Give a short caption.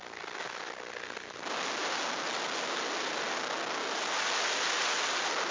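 Wind rushing past the open jump door of a skydiving plane in flight, mixed with the plane's engine noise.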